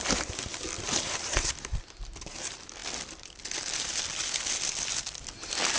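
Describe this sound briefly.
Plastic air-pillow packing crinkling and rustling as hands rummage through it in a cardboard box.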